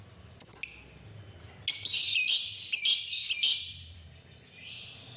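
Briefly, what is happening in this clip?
Lovebird calling.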